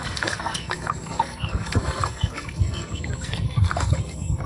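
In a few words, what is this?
insects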